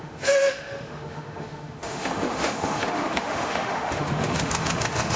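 Narrow-gauge steam locomotive giving a short whistle toot. About a second and a half later a sudden loud hiss of steam sets in as it moves off, with a quickening run of sharp beats over it.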